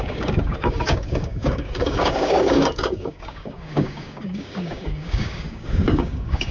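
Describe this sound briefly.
Metal knocks and rattles as a pole is pulled from the rack along a small boat's inside hull and handled against the gunwale.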